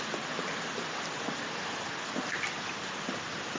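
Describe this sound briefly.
Steady hiss of rain.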